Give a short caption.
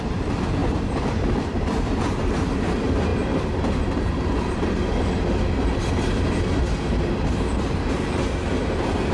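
Freight train of open-top hopper cars rolling past: a steady rumble of steel wheels on rail, with a continuous clickety-clack of wheels over the rail joints.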